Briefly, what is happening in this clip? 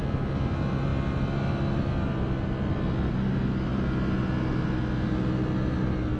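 2021 Ducati Streetfighter V4's 1103 cc V4 engine running under load while riding through bends, the revs holding fairly steady with small rises and drops in pitch as the throttle opens and eases.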